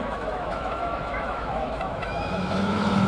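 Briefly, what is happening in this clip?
Engines of a pack of banger-racing vans running together.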